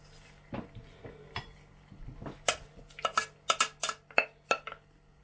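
Stainless steel pot clinking and knocking as it is handled and tipped to pour the last cheese curds into a cheesecloth-lined bowl. There are a few soft knocks at first, then a quick run of about eight sharp clinks near the middle.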